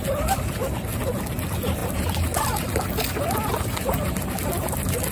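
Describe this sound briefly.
Guinea pigs chewing fresh grass, with many small crisp clicks of munching, and short faint chirping calls scattered throughout.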